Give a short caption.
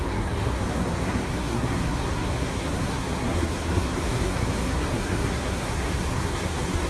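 Steady rushing hiss of the Lincoln Center Revson Fountain's water jets spraying and splashing back into the basin, with a low rumble underneath.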